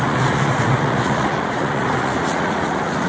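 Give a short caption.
Street traffic noise from road vehicles.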